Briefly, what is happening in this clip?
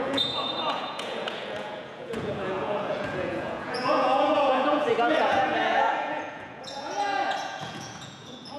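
Basketball bouncing on a wooden gym floor during play, with players' and onlookers' voices echoing in a large sports hall.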